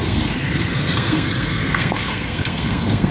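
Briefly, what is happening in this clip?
Heavy trucks' diesel engines running at a distance, a steady low rumble, with a couple of short knocks.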